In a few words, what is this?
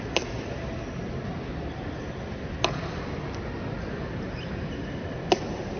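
footsteps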